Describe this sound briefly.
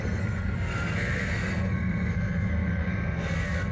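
Small electric drive motors and gearboxes of a radio-controlled construction model running steadily, with a constant whine.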